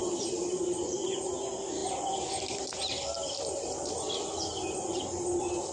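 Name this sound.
rooster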